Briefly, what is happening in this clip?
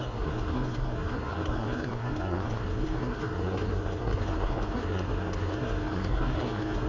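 Car driving on a wet road, heard from inside the cabin: steady engine and tyre noise.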